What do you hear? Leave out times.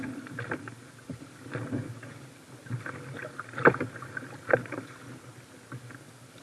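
Kayak paddle strokes: the double-bladed paddle dipping and pulling through choppy water, splashing with each stroke.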